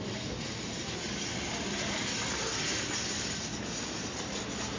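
A steady hiss of outdoor background noise, strongest in the high range, swelling slightly in the middle, with no distinct events.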